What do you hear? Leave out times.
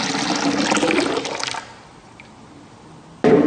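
Water poured from a pitcher into a copper baptismal font.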